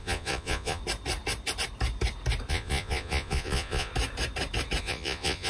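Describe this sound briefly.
A large stiff brush loaded with silver paint dabbing rapidly on a laser-cut MDF piece.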